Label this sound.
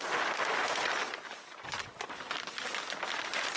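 plastic sheeting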